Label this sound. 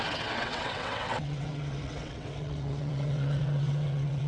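model streetcar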